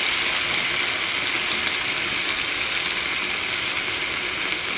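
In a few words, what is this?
frying steak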